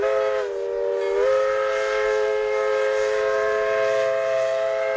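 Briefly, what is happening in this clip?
Narrow-gauge steam locomotive running with a heavy low rumble and repeated exhaust beats.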